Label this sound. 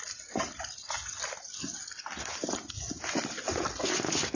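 watering can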